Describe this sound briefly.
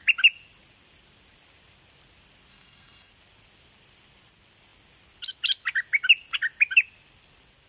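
Stripe-throated bulbul singing.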